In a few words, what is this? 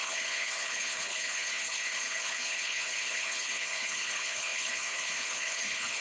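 air pump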